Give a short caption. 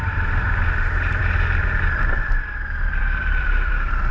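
Motorcycle riding at steady road speed, heard from a bike-mounted camera: engine drone under heavy wind noise on the microphone.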